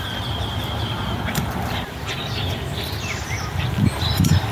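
Outdoor ambience with faint bird chirps, and a single knock about four seconds in.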